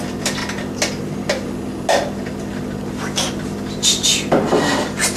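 Kitchenware being handled: a few small knocks and clicks of a container against a blender jar, one sharper knock about two seconds in, then a short run of clatter and rustling near the end.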